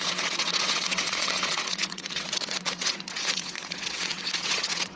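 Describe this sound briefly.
Hands working a damp mix of boiled millet and dry groundbait in a plastic bucket, with a plastic groundbait bag crinkling.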